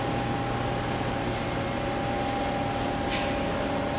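A steady mechanical hum with two faint, steady whining tones running through it, and a light tick about three seconds in.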